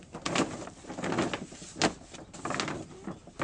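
Sheet of reinforced-polyethylene pond liner crinkling and rustling as it is pushed and stepped down into the pond's corners, a dense, irregular run of short crackles.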